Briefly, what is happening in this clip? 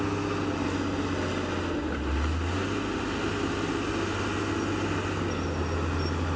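Crawler bulldozer's diesel engine working as it pushes dirt, a deep steady drone.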